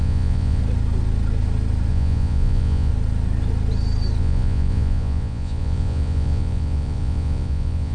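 Steady low rumble of a running vehicle engine, with a faint short high chirp about three and a half seconds in.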